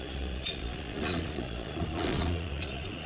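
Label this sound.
metal parts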